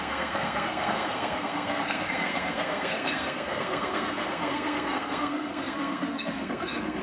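Narrow-gauge steam locomotive approaching and running past at close range: a steady, loud rumble and clatter of its running gear and wheels on the rails.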